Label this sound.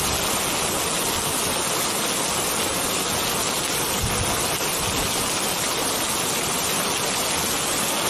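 rain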